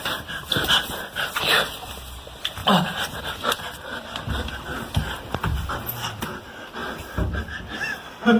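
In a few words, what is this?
panting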